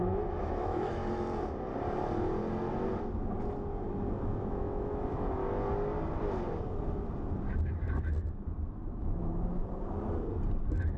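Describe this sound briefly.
Racing car engines revving and accelerating, their pitch sweeping up and down, loud throughout.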